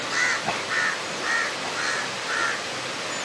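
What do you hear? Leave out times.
Passenger train with ICF coaches running on the rails.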